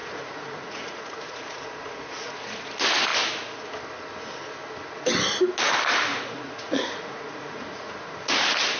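.22 free pistol shots fired at irregular intervals, each a sharp crack followed by a short echo in the range hall. There are five shots: four loud ones and a fainter one a little after two-thirds of the way through.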